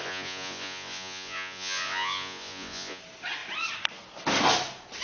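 Yorkshire terrier whimpering at a whelping: short, high, wavering cries twice in the middle, with a loud rustle near the end.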